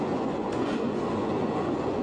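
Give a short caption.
Shin-Keisei 100-series electric train with nose-suspended traction motors running at speed, a steady motor-and-wheel drone with occasional clicks from rail joints.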